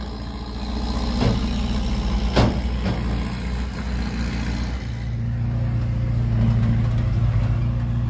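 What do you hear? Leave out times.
Heavy construction machine's diesel engine running steadily.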